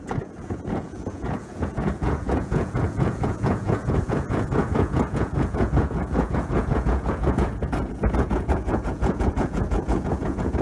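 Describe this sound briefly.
Summer toboggan sled running down a metal trough track, its wheels giving a loud, fast, continuous rattle.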